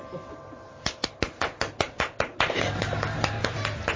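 Hands clapping in an even quick rhythm, about five claps a second, starting about a second in and growing busier from about three seconds in.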